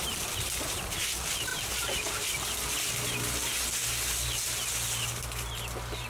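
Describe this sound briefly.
Chickens clucking as they scratch and forage in dry leaf litter, with many quick crackles of the dry leaves underfoot.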